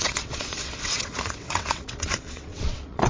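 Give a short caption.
Trading card packs and their cardboard blaster box being handled: plastic pack wrappers crinkling, with several light taps and clicks scattered through.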